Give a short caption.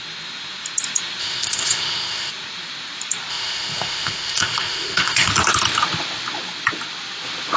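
Keys clicking on a computer keyboard: a few single clicks.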